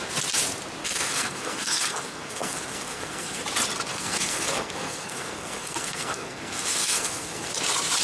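Spruce boughs rustling as they are handled and laid against a lean-to's pole frame: a series of short swishes of needles and twigs at irregular intervals.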